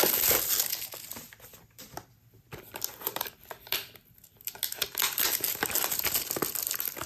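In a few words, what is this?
plastic wrapper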